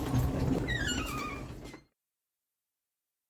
Sound effects > Other mechanisms, engines, machines
DOORHydr-Samsung Galaxy Smartphone, CU Automatic Door, Open, Close, Creaks Nicholas Judy TDC
An automatic door opening and closing with creaks. Recorded at Bon Secours St. Mary's Hospital.
open, squeak, foley, door, automatic, creak, Phone-recording, close